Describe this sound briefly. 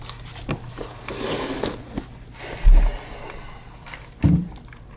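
Scattered handling and movement noises.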